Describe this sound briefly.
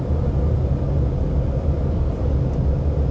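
Steady airliner cabin noise on final approach to landing: a constant low rumble of engines and airflow with a faint steady hum above it.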